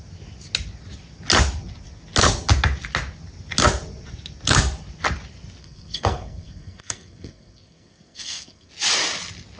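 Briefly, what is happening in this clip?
Slime being squeezed and poked, giving a run of sharp pops and crackles.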